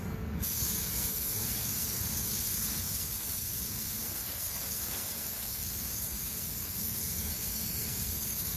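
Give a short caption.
Paint spray gun hissing steadily as it lays a pearl coat over a car's body.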